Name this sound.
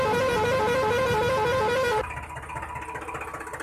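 vehicle horn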